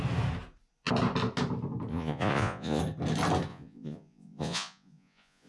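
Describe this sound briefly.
A plastic bucket scraping and knocking against the floor of a bathtub as it is moved and lifted out.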